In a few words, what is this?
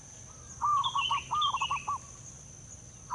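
zebra dove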